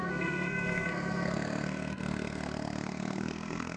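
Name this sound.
ambulance siren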